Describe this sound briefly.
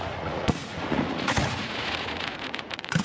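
Professional display fireworks: aerial shells going off in a string of sharp booms and reports, several in quick clusters. Hissing and crackling from the bursts fill the gaps between them.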